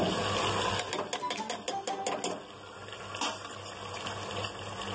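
Steel kitchen utensils clinking against each other in a quick run of light taps about half a second in, with one more near the end, as spice powders and ginger-garlic paste are tipped and tapped out of a steel bowl into an aluminium pressure cooker. A steady low hum sits underneath.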